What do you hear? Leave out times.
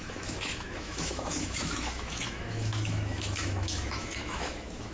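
Close-up chewing and crunching of crispy fried chicken wings, with many quick crackles as the skin is bitten and torn by hand over a paper wrapper.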